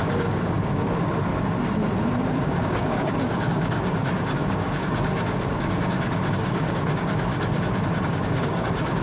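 Yellow coloured pencil shading on drawing-pad paper: a steady scratchy rubbing made of quick, repeated strokes.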